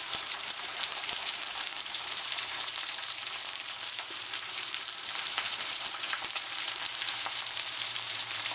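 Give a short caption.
Slices of gold zucchini sizzling in hot oil in a cast-iron skillet: a steady frying hiss flecked with fine crackles.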